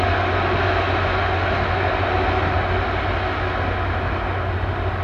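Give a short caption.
Airbus Beluga XL's twin Rolls-Royce Trent 700 turbofans running at taxi power.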